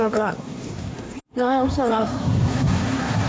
Soundscapes > Urban
car passing by